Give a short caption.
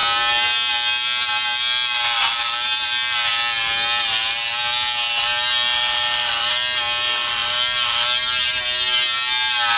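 Braun XT5 electric trimmer buzzing steadily as it is run through short head hair. Its pitch dips briefly over and over.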